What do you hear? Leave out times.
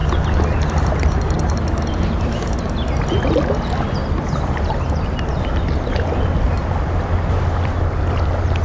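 Shallow river running steadily over a stony bed, heard close up from midstream.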